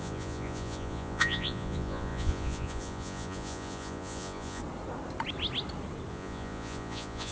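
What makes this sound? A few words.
birds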